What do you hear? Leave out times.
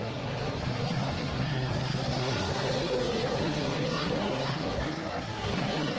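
Europa-Park monorail train running along its elevated track: a steady drive hum over rolling noise.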